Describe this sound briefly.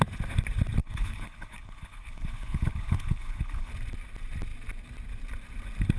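Wind buffeting the microphone of a rider-worn action camera during a fast mountain bike descent on a gravel trail, a gusting low rumble, with the knocks and rattles of the bike going over bumps.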